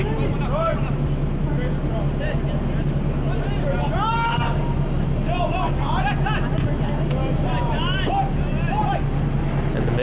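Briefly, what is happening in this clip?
Scattered shouts and calls of soccer players on an open pitch over a steady low hum.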